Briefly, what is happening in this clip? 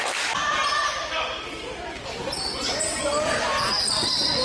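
Gym noise during a youth basketball game: players and spectators shouting and calling out in a large, echoing hall, with the sharp bounces of a basketball on the hardwood floor.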